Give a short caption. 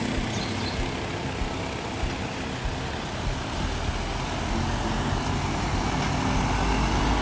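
Road traffic: the engine of a loaded lorry, with a three-wheeler and a motorbike behind it, coming out of the road tunnel.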